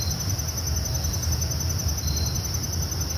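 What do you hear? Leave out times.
Steady high-pitched chorus of insects trilling continuously, over a low rumble.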